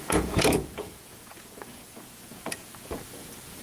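Two sharp knocks close together near the start, then two lighter clicks, as wood-and-metal BB rifles are set down and shifted on a hard tabletop.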